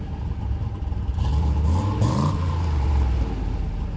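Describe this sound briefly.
The engine of a single-turbo, LS-swapped Chevrolet Silverado is revved in place a few times.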